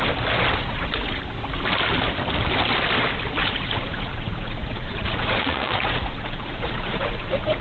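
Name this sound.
ambient noise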